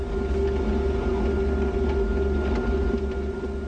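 Kubota B2320 compact tractor's three-cylinder diesel engine running steadily under load while pulling a grading scraper through grass and gravel, a constant hum over a low rumble with no bogging or revving.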